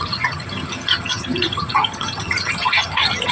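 Thick tamarind fish curry simmering in a steel pan: small bubbles popping faintly and irregularly, over a faint steady low hum.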